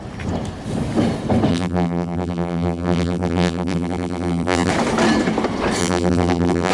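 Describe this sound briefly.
Vintage 1928-built Hankai Tramway streetcar Mo 161 rolling past close by: a rumble with a run of clacks from the wheels over rail joints.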